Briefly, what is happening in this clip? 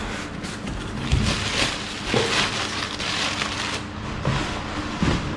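Hands opening a cardboard shipping box.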